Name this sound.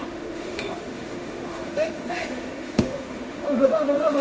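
speech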